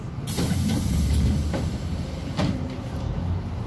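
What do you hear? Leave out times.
Cabin noise of a ZiU-682G-016 trolleybus on the move: a steady low rumble.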